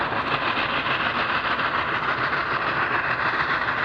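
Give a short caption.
Union Pacific steam locomotive working a long passenger train, a steady, dense sound of its exhaust and the cars rolling on the rails.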